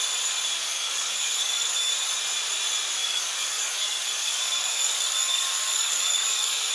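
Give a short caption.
Small Esky electric radio-controlled helicopter hovering.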